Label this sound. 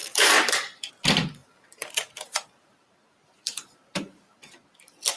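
packing tape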